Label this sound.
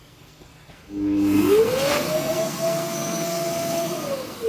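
hand dryer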